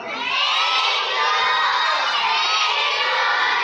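A large group of children shouting and cheering together, swelling about half a second in and staying loud.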